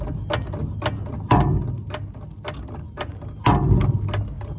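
Mechanical clicking, about two sharp clicks a second, with two heavier knocks among them.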